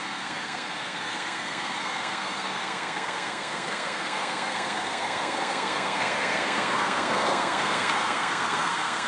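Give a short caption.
John Deere 6250R tractor's six-cylinder diesel engine working steadily under load as it pulls a six-furrow plough.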